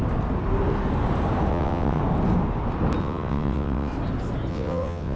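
Busy street ambience: the rumble of passing traffic with indistinct voices of people nearby. Near the end a steady low hum comes in.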